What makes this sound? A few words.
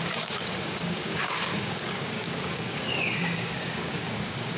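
monkey eating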